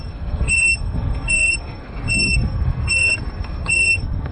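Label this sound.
drone beeper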